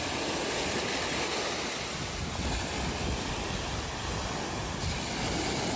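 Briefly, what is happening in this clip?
Ocean surf breaking and washing up a sandy beach.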